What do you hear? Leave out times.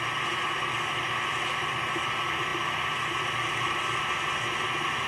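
A 325-watt tilt-head stand mixer running at a steady speed, creaming butter, sugar and lemon zest in a glass bowl. It gives a constant motor whine over a low hum.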